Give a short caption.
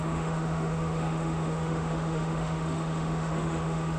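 S13 diesel multiple unit in motion, heard from on board: an even running noise of the train with a constant low engine hum, unchanging throughout.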